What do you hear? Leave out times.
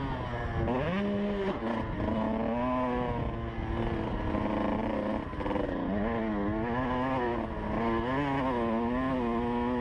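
2003 Suzuki RM125 two-stroke single-cylinder engine heard from on the bike while it is ridden hard. The pitch repeatedly climbs and falls back as the throttle is opened and closed.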